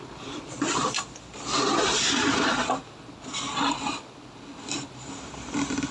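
Cardboard box rubbing and scraping against hands as it is turned over, in a series of faint scratchy bursts, the longest and loudest about one and a half seconds in.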